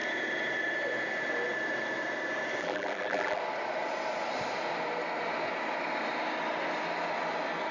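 Radio-controlled scale model trucks running, with a steady high whine and engine-like noise; the whine stops about three seconds in, with a brief louder sound, and a steadier running noise follows.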